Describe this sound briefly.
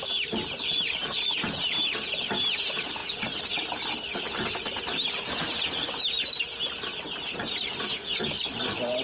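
Many young chicks peeping continuously in short, high, falling chirps.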